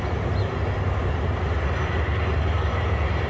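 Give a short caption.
Steady low rumble of a passing train, with no horn or distinct events.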